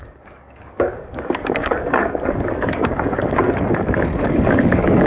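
Astrix Stryke full-suspension mountain bike setting off on a dirt trail. After an almost silent second comes a sharp knock, then a run of clicks and rattles from the bike, then rising rushing noise from tyres and wind on the microphone as it picks up speed.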